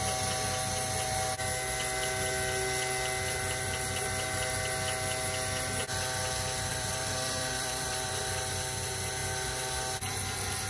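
Spindle motor of a Banglemaster B12 jewelry CNC milling machine running steadily while a 3 mm 130° Posalux diamond-cut tool cuts a pattern into a face of an octagonal ring: a steady hum with several whining tones, whose mix changes abruptly a few times.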